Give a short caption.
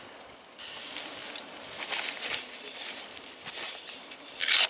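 Army Gore-Tex jacket fabric rustling as it is handled, shaken out and pulled on.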